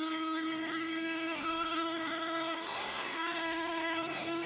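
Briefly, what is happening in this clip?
Large 3.5-horsepower table-mounted router running with a crown molding bit, a steady high whine over a hiss.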